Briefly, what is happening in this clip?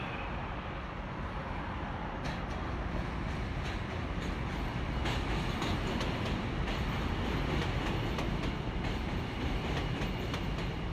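New York City subway train running across a steel bridge, getting louder as it approaches.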